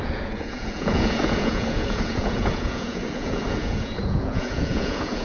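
Mountain bike riding fast over rough dirt singletrack: a steady, dense rattle from the bike and its tyres on the trail.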